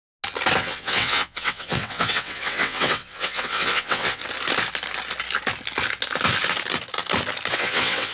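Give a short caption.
Glass being broken and crushed: a long, dense run of sharp cracks, clinks and crunches of shards that stops abruptly.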